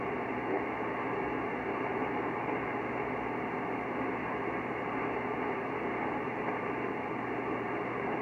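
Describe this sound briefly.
Kenwood TS-950SDX HF transceiver receiving an idle upper-sideband aeronautical channel: a steady hiss of shortwave static, cut off above the voice range by the receiver's narrow filter.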